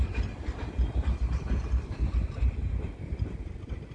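A train passing close by: its last cars go past with an uneven low rumble of wheels on the rails, fading away as the train leaves.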